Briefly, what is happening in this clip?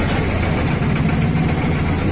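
Sev frying in a large iron kadhai of hot oil on a gas stove: a steady sizzle and burner roar.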